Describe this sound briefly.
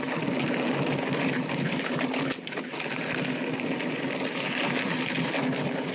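Intense ACV mountain bike riding fast over dry dirt singletrack: tyres crunching on loose dirt and a steady rapid clatter from the chain and frame over the bumps.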